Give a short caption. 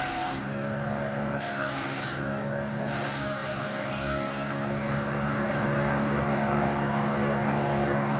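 Agrinova Zakandra drum wood chipper, driven by an 18 hp Briggs & Stratton engine, running at full speed and shredding pine branches and needles.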